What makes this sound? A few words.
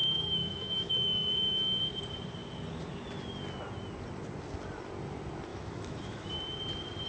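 stone flute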